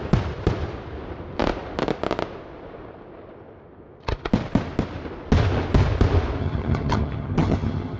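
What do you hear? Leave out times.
Aerial firework shells bursting in quick clusters of sharp bangs, each with a short echoing decay.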